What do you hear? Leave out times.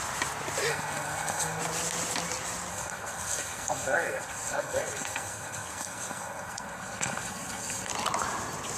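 Foam-padded sparring swords striking a shield and each other: irregular sharp whacks scattered throughout.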